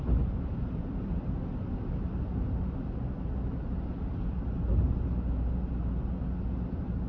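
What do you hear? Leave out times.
Road and engine noise heard inside a moving car, a steady low rumble. A handful of short thumps stand out above it.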